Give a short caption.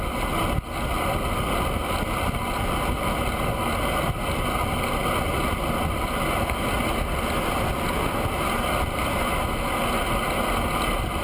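Steady rush of wind over a handlebar-mounted camera's microphone while riding a road bike at speed.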